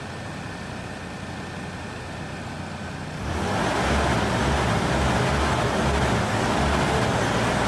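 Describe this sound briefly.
Diesel engine of a Bobcat telehandler running with a steady low hum.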